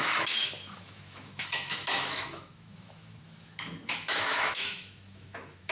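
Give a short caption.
Reel grinder's abrasive wheel relief-grinding the steel blades of a lawn-mower reel at a 30° relief angle, a loud, steady grinding hiss that eases and swells as the wheel works along the blades.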